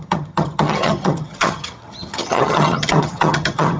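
Small sledgehammer striking a wooden post again and again, about three sharp knocks a second, with a brief pause about two seconds in.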